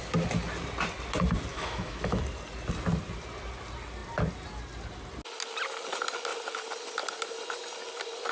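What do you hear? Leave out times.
Wooden spatula stirring food in a nonstick frying pan, knocking and scraping against the pan in irregular clacks.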